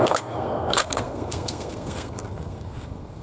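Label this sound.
rifle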